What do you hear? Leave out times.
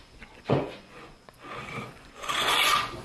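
Hand plane shaving along a twisted 2x4, taking down its high outside edge to flatten the board.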